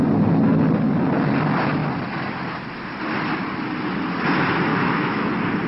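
Jet engines of a Tupolev Tu-144 supersonic airliner running on a low landing approach over the runway: a steady rushing jet noise, loudest about half a second in and getting hissier around four and a half seconds in.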